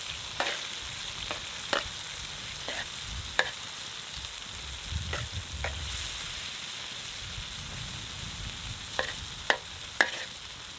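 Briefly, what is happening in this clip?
Eggs, tomatoes and peppers sizzling in a large black steel wok, with a metal spatula repeatedly scraping against the pan as the mixture is stirred.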